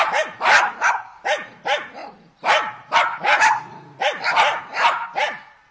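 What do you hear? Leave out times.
A dog barking over and over, in quick runs of several barks with short pauses between runs.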